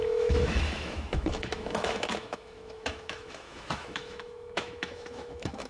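Hard-shell guitar case being opened: a run of sharp clicks and knocks as its metal latches are snapped open and the case is handled. A steady hum-like tone sounds underneath and cuts out a few times.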